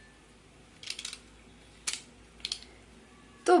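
A handful of pencils knocking and rubbing together as they are gathered and a rubber band is wrapped around them: a short scrape about a second in, a sharper click about two seconds in, and another brief scrape soon after.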